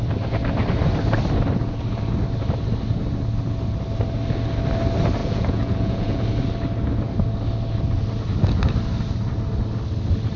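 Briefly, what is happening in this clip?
The outboard motor of an aluminum bass boat (2019 Bass Tracker Classic) running steadily while the boat is under way, with wind buffeting the microphone and water rushing along the hull.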